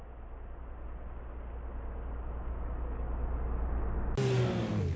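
Snowmobile engine growing louder as the machine drives straight at the camera. It sounds muffled at first, then passes close by about four and a half seconds in, its engine pitch dropping as it goes past.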